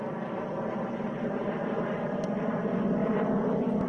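Jet aircraft flying past, its engine roar a steady rushing noise that starts abruptly and grows a little louder over the next few seconds.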